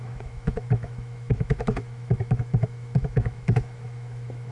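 Typing on a computer keyboard: a quick, uneven run of about a dozen keystrokes that stops about a second before the end, over a low steady hum.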